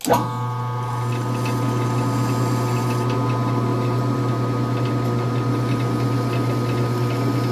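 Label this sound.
lathe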